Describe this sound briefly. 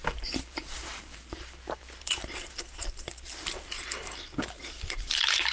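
Close-miked chewing of Domino's Brooklyn-style pizza crust, which is crisp like a water cracker, with many small, sharp crunches and wet mouth sounds.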